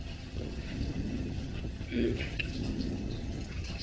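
Room tone of an open courtroom microphone: a steady low electrical hum under a soft even hiss, with a faint brief sound, such as a breath or a murmur, about two seconds in.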